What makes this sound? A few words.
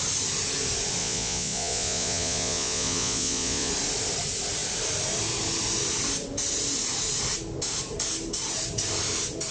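spray gun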